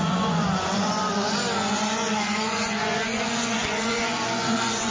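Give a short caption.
Several stock car engines running hard on a dirt track, their pitches overlapping and rising and falling as the cars accelerate and lift off. The sound is loud and continuous.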